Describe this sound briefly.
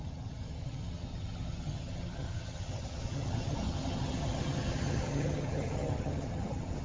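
Light street traffic on a cobblestone street: cars and a van driving by over a steady low rumble.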